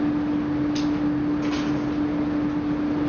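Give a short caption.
Tea-factory processing machinery running: a loud, steady electric-motor hum with one clear tone over a mechanical rattle, with scattered clicks and knocks.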